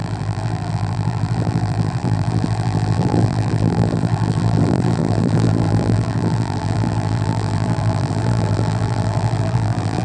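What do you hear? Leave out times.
Fendt 1050 Vario tractor's six-cylinder diesel engine running under load while pulling a cultivator through stubble.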